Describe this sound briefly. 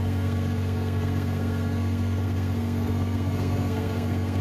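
Amphibious duck tour vehicle's engine running steadily on the water: a loud, unchanging drone with a strong low hum and several higher steady tones above it.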